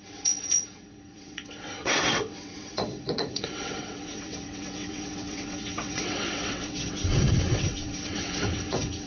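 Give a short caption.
A steel thread tap being turned by hand out of a freshly tapped copper bar held in a lathe chuck: small clicks and scraping of metal on metal as it unscrews.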